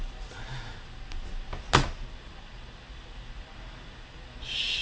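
Hands handling trading cards and clear plastic card holders on a table: a sharp tap at the start and another about two seconds in, then a short rustling hiss near the end.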